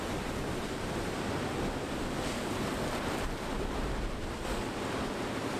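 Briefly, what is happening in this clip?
Rough surf: waves breaking and washing against the rock jetty, with strong wind buffeting the microphone.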